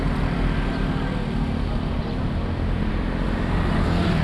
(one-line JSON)
{"title": "Sec., Zhongshan Rd., 礁溪鄉 - walking on the Road", "date": "2014-07-07 09:15:00", "description": "Traditional Market, Very hot weather, Traffic Sound", "latitude": "24.83", "longitude": "121.77", "altitude": "15", "timezone": "Asia/Taipei"}